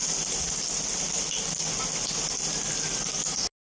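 Chopped onions frying in hot oil in a pan: a faint, steady sizzle with scattered small crackles. The sound cuts out for a moment near the end.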